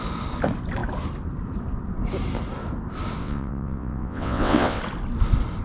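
Water splashing and sloshing as a large hooked carp fights at the surface close in, with a louder splash about four and a half seconds in.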